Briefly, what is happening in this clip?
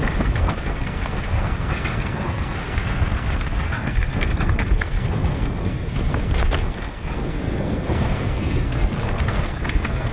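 Downhill mountain bike on a rough rocky trail: wind buffeting the microphone over the rumble and clatter of tyres on loose stone, with frequent sharp knocks from the bike taking hits.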